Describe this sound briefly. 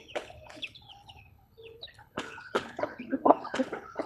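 Backyard chickens clucking as they feed, with brief high calls among them and many sharp clicks and taps throughout.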